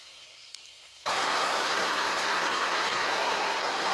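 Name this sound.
combine harvester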